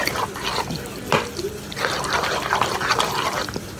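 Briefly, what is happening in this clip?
A fork stirring and mashing a thick, wet tuna-and-egg mixture in a bowl, with sharp clicks of the fork against the bowl.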